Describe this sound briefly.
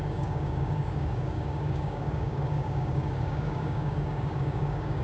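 A steady low hum runs without change, with a faint hiss above it.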